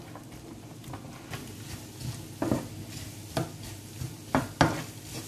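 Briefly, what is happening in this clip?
Kitchen cooking sounds.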